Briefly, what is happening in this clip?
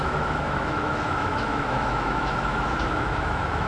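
Steady drone of a paint booth's ventilation fans, a low rumble with a faint steady whine on top and a few light ticks.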